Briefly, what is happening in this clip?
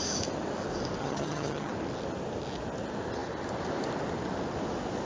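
Ocean surf washing and breaking against a sandstone rock ledge, a steady rushing wash.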